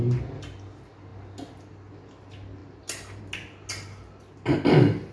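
Close-up eating sounds of fufu and okra soup being eaten by hand: a few sharp wet mouth clicks and smacks while chewing, with a short falling 'mm' voice sound just after the start and another near the end.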